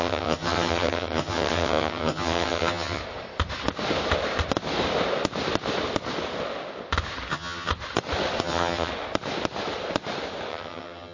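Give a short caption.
A 144-shot, 25 mm-calibre compound firework cake firing. It begins with a sudden first shot.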